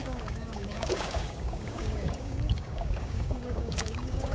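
Kayak paddles dipping into the water and dripping, with water lapping along the hull of a tandem sit-on-top kayak over a steady low rumble. Two sharper splashes come about one second and four seconds in.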